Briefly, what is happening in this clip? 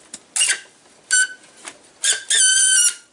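Plastic AC desiccant cartridge squeaking as it is gripped with pliers and worked out of the receiver-drier bore. There are about five high squeals.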